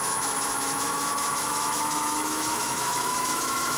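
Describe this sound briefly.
Wood lathe running with a large rough wood blank spinning on it, its motor whine slowly rising in pitch and getting louder as the speed is turned up.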